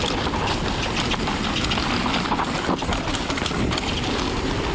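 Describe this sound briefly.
Wind rushing over an action camera's microphone during a fast mountain-bike descent, with the tyres and bike rattling over rough trail ground.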